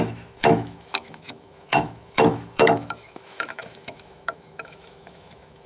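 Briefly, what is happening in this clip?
Wide wood chisel driven into a log with sharp metal-on-metal blows from the back of an axe, in runs of several quick strikes with short pauses between them, cutting out the cog of a Scandinavian saddle notch.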